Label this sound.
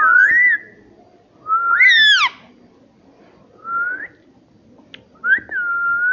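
parakeet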